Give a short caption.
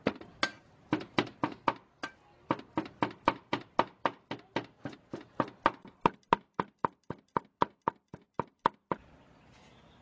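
Meat cleaver chopping raw meat into mince on a wooden chopping block.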